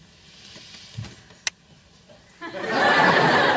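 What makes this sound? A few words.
audience laughter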